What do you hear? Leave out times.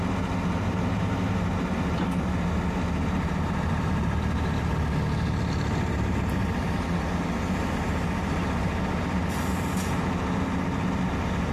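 Volvo EC380DL excavator's six-cylinder diesel engine running steadily under hydraulic load as the boom, stick and bucket are worked, with a few brief clicks and a short hiss.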